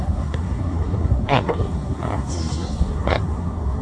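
Massage table creaking a few short times under the therapist's pressure, faint, over a low rumble, with a small bird chirping high up every second or two.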